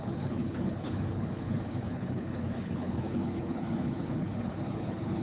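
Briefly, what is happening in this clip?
JCB 3DX backhoe loader's diesel engine running steadily under digging load, with a few sharp knocks as the bucket works the soil and stones and dumps a load into a trolley.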